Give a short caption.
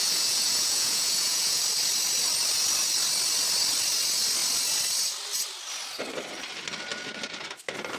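Steady machine noise like a power tool running.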